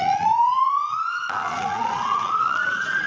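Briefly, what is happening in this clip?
A siren wailing in long rising sweeps, three in a row.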